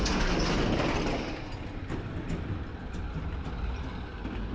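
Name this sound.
vehicle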